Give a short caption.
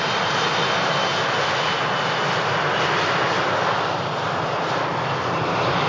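Embraer E175 regional jet's twin turbofan engines spooling up to takeoff power.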